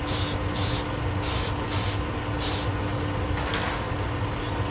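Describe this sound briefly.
Compressed-air spray gun spraying die coating onto a gravity die.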